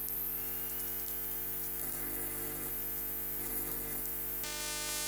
Kaliningrad, Russia, elctromagnetic traffic
scanning the street with electromagnetic antenna